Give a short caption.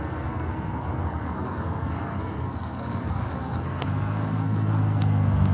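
Road traffic on a multi-lane street: a steady engine hum under the rush of passing cars.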